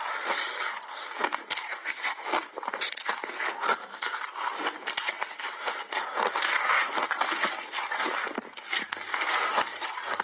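Ice being crunched and chewed close to a clip-on microphone: dense crackling with many sharp cracks. A metal spoon scrapes and digs through crushed refrozen mixed berries in a bowl.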